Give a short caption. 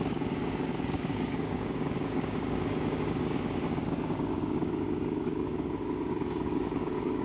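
Mercury V6 two-stroke outboard engine running steadily. Its new stator now gives the ignition coils about 200 volts, curing the weak spark on cylinders 1, 3 and 5.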